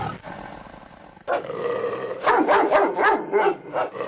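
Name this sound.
animals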